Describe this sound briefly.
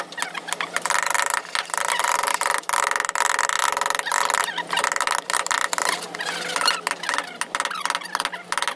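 Steel carving chisels and gouges being driven into soft wood by a wooden mallet, in quick irregular taps and knocks with chips splitting away. A steady hum runs underneath.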